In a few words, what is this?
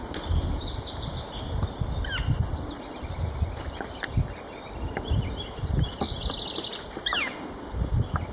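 bird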